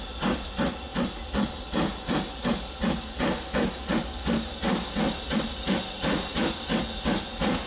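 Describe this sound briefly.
BR Standard Class 5 4-6-0 steam locomotive No. 73082 'Camelot' working a train.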